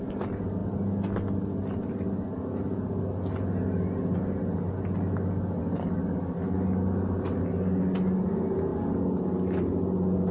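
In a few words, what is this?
footsteps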